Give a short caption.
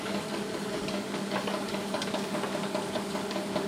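Concrete mixer truck running at its discharge chute, a steady engine hum with a constant low tone.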